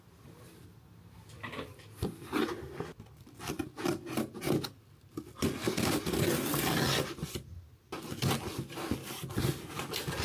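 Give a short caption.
A cardboard box being handled and opened.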